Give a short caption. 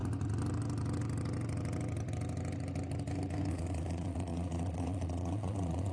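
Drag-racing motorcycle engine running loud and steady.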